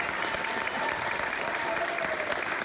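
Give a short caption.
Audience applauding steadily, a dense patter of many hands clapping.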